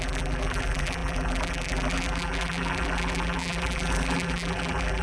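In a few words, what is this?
tractor engine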